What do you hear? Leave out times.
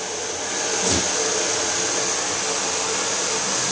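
Taiff Tourmaline Íon Cerâmica 2000-watt hair dryer blowing steadily while drying hair over a round brush.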